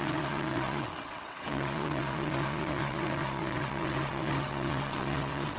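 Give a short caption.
Electric vibration motor on a QT4-40 block-making machine running, shaking the steel mould frame with a loud, steady hum and a dense rattle as it compacts concrete into a curbstone.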